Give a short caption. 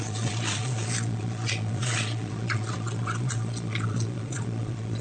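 Close-up chewing of a mouthful of seafood-boil food: a run of short, wet mouth clicks and smacks over a steady low hum.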